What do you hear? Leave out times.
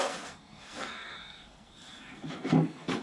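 Unpacking a Starlink dish kit.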